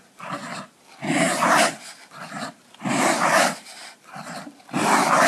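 Montblanc 234½ fountain pen with a left oblique nib scratching across paper in a series of separate strokes, about seven, each lasting from a third of a second to nearly a second, with short pauses between them.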